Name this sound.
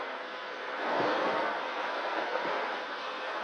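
model airplane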